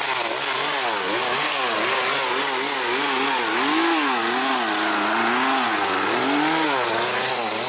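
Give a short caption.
Chainsaw running and cutting through fallen branches, its engine pitch rising and falling over and over as it is throttled up and loaded in the cut.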